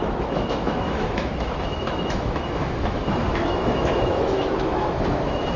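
Tokyo Metro Marunouchi Line subway train running at the platform, a steady deep rumble echoing in the underground station. Short high beeps repeat about once a second over it, with faint footstep clicks.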